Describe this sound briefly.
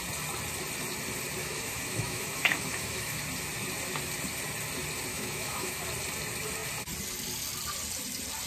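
Bathroom tap running steadily into a sink, with a couple of brief clicks.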